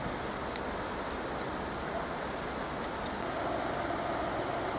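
Southeastern Class 377 electric multiple unit approaching, its running sound growing louder over a steady background rumble from about three and a half seconds in, with brief high squeals near the end.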